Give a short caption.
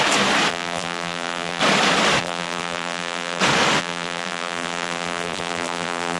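Steady rushing of water, like a mountain stream, with a few faint ticks over it.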